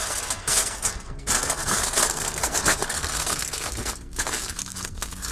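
Aluminium foil crinkling and crumpling in irregular rustles as it is wrapped around a potato.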